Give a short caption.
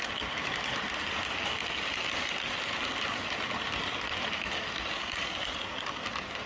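H0 model train coaches rolling past on Märklin three-rail track.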